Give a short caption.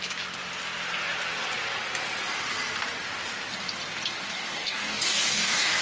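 Food stir-frying in a hot wok, with metal ladle clicks and scrapes against the pan. It starts as a soft sizzle with light clicks.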